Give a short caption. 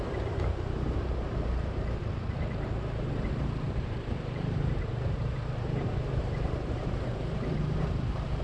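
Small motorcycle engine running while riding along a rough track, with wind rumbling on the microphone.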